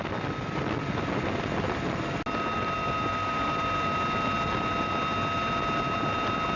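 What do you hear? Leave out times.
Military helicopter turbine engines and rotor running, a steady high whine over a dense rush of rotor and wind noise, heard from inside a UH-1Y Venom's open cabin door. The sound shifts abruptly a few times.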